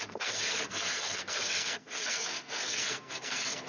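Sandpaper wrapped around a template tool, rubbed back and forth by hand over hardened body filler on a car's rocker panel. The strokes come steadily, about two a second, shaping the filler to the body line.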